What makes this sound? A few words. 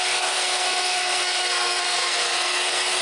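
router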